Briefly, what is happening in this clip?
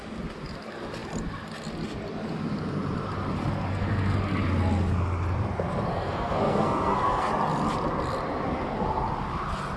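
Road traffic passing on the bridge.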